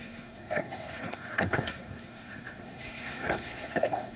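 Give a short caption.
Scattered soft knocks and rustling from handling in a fur-lined rabbit nest box.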